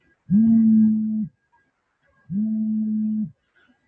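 Mobile phone signalling an incoming call: two steady buzzes of about a second each, a second apart, the second quieter.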